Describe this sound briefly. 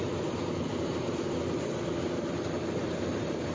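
Yanmar AW70GV combine harvester running under load while cutting and threshing rice: its diesel engine and threshing machinery make a loud, even drone with a steady hum.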